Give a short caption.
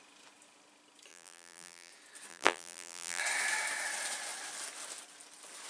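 Packaging being handled inside a cardboard shipping box: toy boxes and packing are moved about, giving a few sharp knocks and clicks and two longer spells of rustling.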